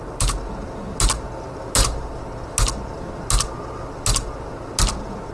Sound effects > Objects / House appliances
CMPTKey-Blue Snowball Microphone, CU Enter Nicholas Judy TDC
Pressing an enter button on a keyboard.